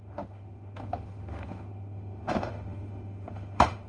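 A few light knocks and clicks from handling a cheesecake on a plastic cake turntable, the loudest just before the end, over a steady low hum.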